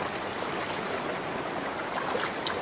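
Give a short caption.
Shallow stream water running steadily, with a few faint small splashes.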